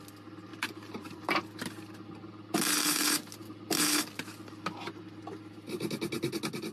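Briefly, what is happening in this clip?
Gasless MIG welder tacking steel bolts onto a nut-and-spring body: three short bursts of crackling arc.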